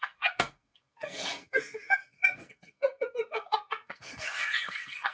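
A person laughing in short breathy bursts, with a longer breathy stretch near the end.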